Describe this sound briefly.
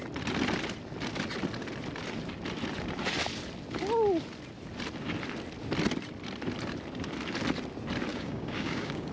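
Mountain bike riding down a wet, rooty and rocky trail: steady tyre and trail noise with frequent knocks and rattles as the bike hits roots and rocks, and wind on the microphone.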